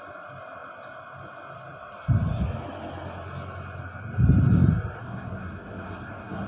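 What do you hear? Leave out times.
A steady hiss as a paratha cooks dry on a hot iron tawa over a stove burner, with three short low thumps.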